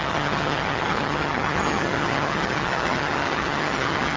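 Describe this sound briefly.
City street traffic: a steady, even hum of cars and minibuses running along the road, with no single vehicle standing out.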